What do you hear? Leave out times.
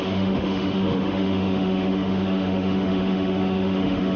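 Yamaha WaveRunner jet ski engine running under way, a steady engine drone.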